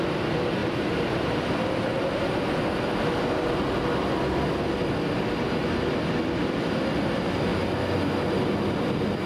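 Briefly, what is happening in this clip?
A train running at the station platform: a steady rumble with several humming tones that drift slowly up and down in pitch.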